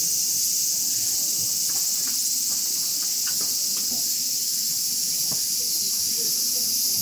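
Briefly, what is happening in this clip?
A dense chorus of insects in the trees, a steady high-pitched drone that runs without a break, with faint footsteps on the stone path underneath.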